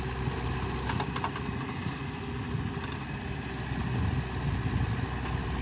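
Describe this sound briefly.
Diesel engine of a Terex TLB 740S backhoe loader running steadily as its front loader bucket dumps sand into a tractor trailer.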